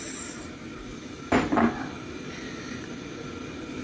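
Two quick knocks against a cooking pot, about a third of a second apart, as onions are added to it, against low room tone.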